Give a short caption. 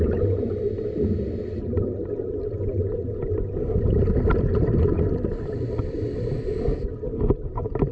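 Underwater sound of a scuba diver breathing through a regulator.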